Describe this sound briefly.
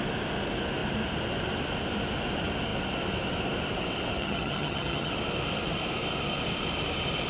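E7 series shinkansen pulling into the platform and slowing: a steady rumble and rush of the cars going by, with a whine that falls slowly in pitch as the train brakes.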